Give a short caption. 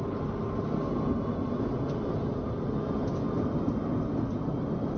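Road and engine noise inside a moving car's cabin.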